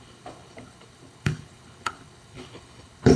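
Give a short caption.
Hammer striking a steel rivet setter to set rivets through leather on a steel anvil plate: three runs of about four sharp, ringing blows each.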